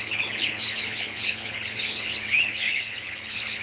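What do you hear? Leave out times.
A flock of caged cockatiels calling and chattering without a break, many high chirps and squawks overlapping into a dense chorus.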